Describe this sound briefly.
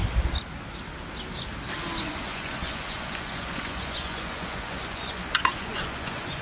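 Outdoor rural background of insects and birds.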